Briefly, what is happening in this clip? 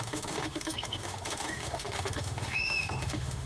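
Pekin ducklings feeding in a metal bowl, their bills clicking and pecking at feed.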